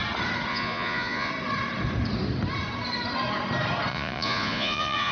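A basketball being dribbled and bouncing on a hardwood gym floor, with indistinct voices from players and spectators around the court.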